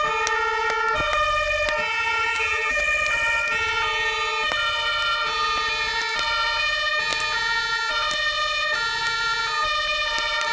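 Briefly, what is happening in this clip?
Several German two-tone fire-engine sirens (Martinshorn) sounding at once, each stepping back and forth between a high and a low note.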